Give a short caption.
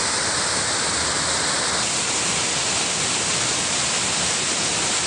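Waterfall: water rushing and splashing down over stepped rock, a loud steady noise.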